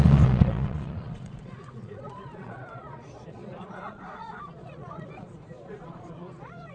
Lidzbark Warmiński, Bishops Castle, Battle - Napoleon's battle (part 2)
The biggest battle of Napoleon's east campaigne which took place in Warmia region (former East Preussia).